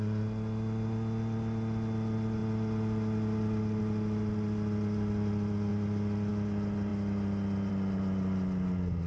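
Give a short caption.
Yamaha XSR900's three-cylinder engine heard up close at the exhaust while riding.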